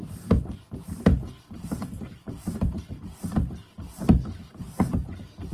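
Foot pump being worked in a steady rhythm, a little more than one stroke a second, each stroke starting sharply with a rush of air. It is forcing air pressure into a blocked microbore copper heating pipe to try to clear the blockage.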